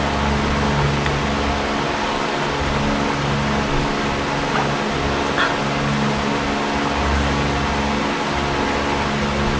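Steady low mechanical hum with an even hiss, and a couple of faint ticks near the middle.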